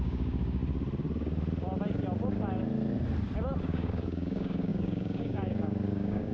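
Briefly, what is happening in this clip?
Kawasaki Ninja 400 parallel-twin engine running while the bike rides through traffic, its pitch stepping up and down repeatedly as the rider accelerates and shifts gears.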